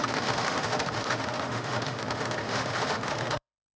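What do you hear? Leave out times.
Steady rain hiss.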